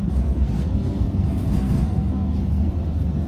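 Steady low running rumble of a Hong Kong Light Rail Phase 5 light rail vehicle, heard inside the car as it travels along the track.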